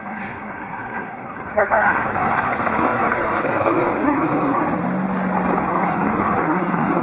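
A brief horn toot about one and a half seconds in, then a military truck and an armoured scout car, joined by a tow rope, running their engines hard under load to drag through deep mud. The engine pitch rises and falls, then settles to a steady drone.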